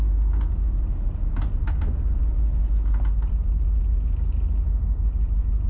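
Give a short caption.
Tug's engines running, a steady low rumble heard inside the wheelhouse.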